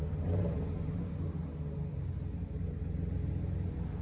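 Vehicle engine idling steadily, with no revving.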